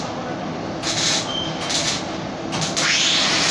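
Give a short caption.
Workshop background with a few sharp clicks and knocks.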